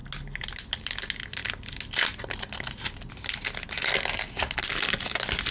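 Foil wrapper of a Pokémon XY Evolutions booster pack crinkling and crackling as it is handled, with louder, denser crinkling over the last three seconds as the top of the pack is torn open.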